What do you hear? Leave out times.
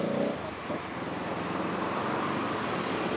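Street traffic: a motor vehicle's engine running past over steady road noise.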